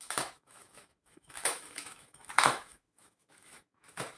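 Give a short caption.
Shiny plastic gift wrap crinkling and rustling in irregular bursts as a present is unwrapped by hand.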